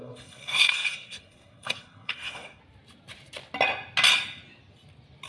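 Scraping on a tiled floor as a line is marked on it: two main loud, rasping strokes, about half a second in and again about three and a half seconds in, with weaker scrapes and sharp clicks between.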